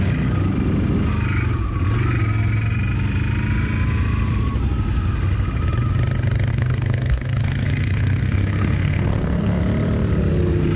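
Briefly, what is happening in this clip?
Can-Am Renegade ATV engine running under load at riding speed.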